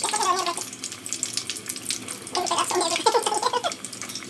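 Martabak parcels deep-frying in hot oil in a pot: a steady crackling sizzle. A voice-like pitched sound comes in twice, briefly near the start and again past the middle.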